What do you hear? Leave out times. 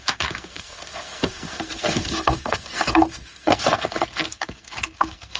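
Dry wooden boards and split wood pieces knocking and clattering together as they are picked up and stacked by hand: a run of irregular sharp knocks, some with a short hollow ring.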